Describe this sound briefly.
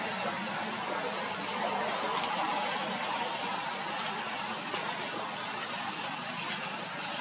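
Steady outdoor background of indistinct human voices and motor-vehicle traffic.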